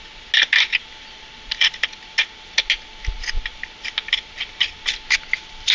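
Black PVC pipe adapter and compression ring being handled and fitted together by hand, giving a string of irregular plastic clicks and light scrapes.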